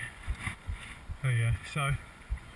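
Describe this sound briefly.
A runner's footfalls on a muddy trail, picked up through a chest-mounted GoPro along with rubbing and jolting of the mount.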